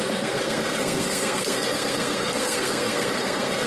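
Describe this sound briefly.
An engine idling steadily.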